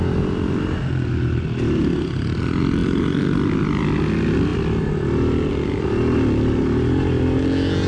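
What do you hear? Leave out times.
Small 110cc motorbike engine running continuously.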